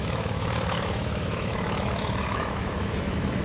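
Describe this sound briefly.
Yakovlev Yak-52TW's nine-cylinder M-14P radial engine running at low power as the propeller aircraft taxis, a steady low drone.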